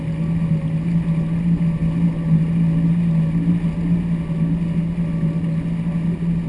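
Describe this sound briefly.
Jet ski engine running at a steady cruise, one constant drone that holds its pitch, with water rushing along the hull.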